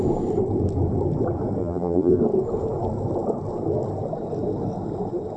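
Underwater ambient noise picked up by a camera in a waterproof housing on a scuba dive: a steady, low, muffled rumble of moving water.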